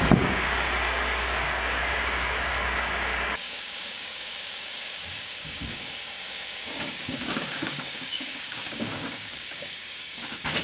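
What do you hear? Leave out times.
A microwave oven hums.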